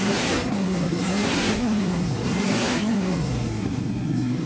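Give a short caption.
Motorcycle engine running quietly.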